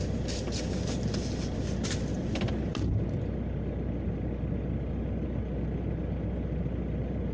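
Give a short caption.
Opel Y20DTH 2.0-litre four-cylinder turbodiesel idling steadily while it warms up after a cold start in frost. A few short knocks and clicks sound over the idle.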